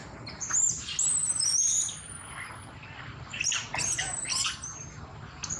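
High-pitched squeals and cries of a baby long-tailed macaque, in two bouts: a long rising squeal about half a second in, then a cluster of shorter squeals around three and a half seconds in.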